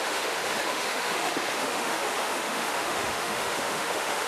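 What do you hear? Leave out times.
A fast-flowing stream rushing steadily over rocks, with hands splashing in the water at times.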